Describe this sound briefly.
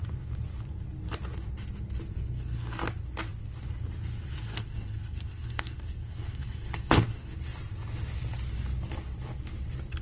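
Black bubble-wrap plastic packaging being slit with a snap-off utility knife and torn and peeled open by hand: irregular crinkling, tearing and crackling, with a few sharp louder snaps, over a steady low hum.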